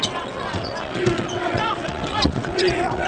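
On-court sound of a college basketball game: a basketball bouncing on the hardwood floor and sneakers squeaking, over the arena crowd's steady noise.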